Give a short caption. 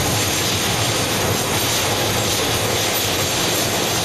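CH-47JA Chinook tandem-rotor helicopter running on the ground, its twin turboshaft engines and both rotors turning: a loud, steady turbine rush with a low rotor beat underneath.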